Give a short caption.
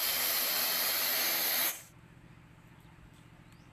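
Twin-engine turboprop airliner's engines and propellers running as it taxis: a loud, steady hiss with a high whine and a low hum.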